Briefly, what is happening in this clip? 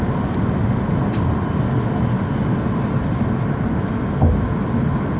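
Steady rumble and hiss inside the cabin of an E5 series Shinkansen running on the line.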